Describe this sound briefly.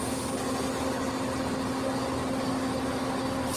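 Class 170 Turbostar diesel multiple unit idling at the platform, its underfloor diesel engines giving a steady hum.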